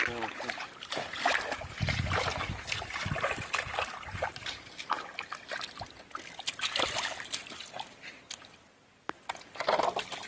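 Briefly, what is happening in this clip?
Shallow lagoon water sloshing and splashing at the shoreline where an angler stands in the water working a spinning rod, with scattered irregular clicks and knocks.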